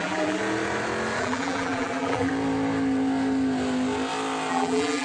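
Two drag-racing cars, one a 1968 Pontiac Firebird with a 670 hp engine, running loud at high revs as they cross the finish line. The engine note shifts during the first second or so, then holds at a steady pitch.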